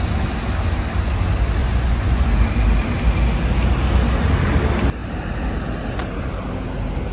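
Street traffic: city buses and cars running past in a steady rumble. About four and a half seconds in it cuts abruptly to quieter street traffic.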